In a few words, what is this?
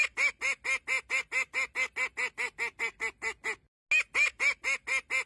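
duck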